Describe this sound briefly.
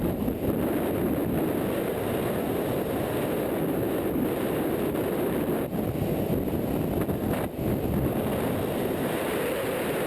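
Loud, steady rush of airflow over the microphone of a camera carried on a wingsuit pilot in fast flight, a deep wind roar that swells and eases slightly.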